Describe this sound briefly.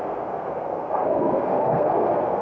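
Small waves breaking and washing up the shore close by.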